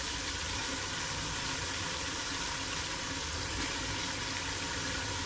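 Tomato-onion masala with ginger-garlic paste sizzling steadily as it fries in oil in a large pot.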